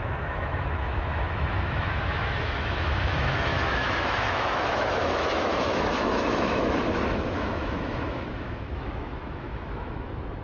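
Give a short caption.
Airbus A330-200F freighter's two Rolls-Royce Trent 700 turbofans at takeoff thrust as it lifts off and climbs out.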